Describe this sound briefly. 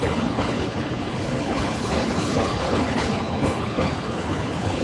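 A JR West 227-series electric multiple unit rolling past at low speed, its wheels clacking over rail joints and points, growing slowly louder as it nears.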